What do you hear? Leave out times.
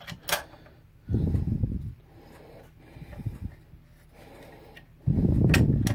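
Sharp metallic clicks and taps from handling an AR-15 lower receiver and working its newly fitted extended bolt catch, in small clusters, with several dull handling thumps.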